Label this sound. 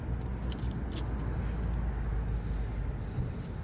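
engine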